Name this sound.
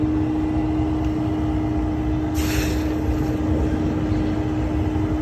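machine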